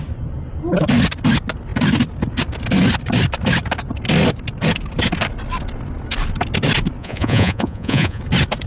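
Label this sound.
cordless drill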